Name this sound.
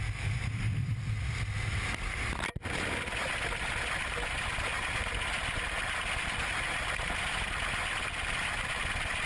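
wind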